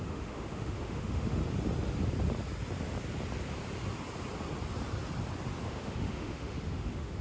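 Ocean surf breaking and washing up a sand beach, mixed with wind rumbling on the microphone; a steady noisy wash that swells a little one to two seconds in.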